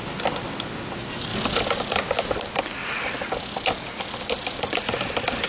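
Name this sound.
clicking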